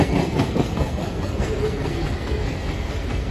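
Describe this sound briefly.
Freight train passing close by, its cars rolling past with a continuous rumble and rapid clacking of wheels over the rail joints.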